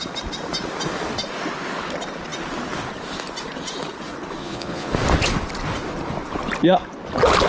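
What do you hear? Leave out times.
Steady rush of a flowing river.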